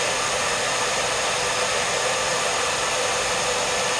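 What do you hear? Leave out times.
Hand-held hair dryer running steadily, an even hiss of rushing air with a faint steady motor whine.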